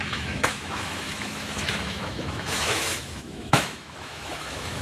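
Dry palm fronds and coconut stalks cracking and rustling: several sharp snaps, the loudest about three-quarters of the way through, with a short rustling hiss just before it.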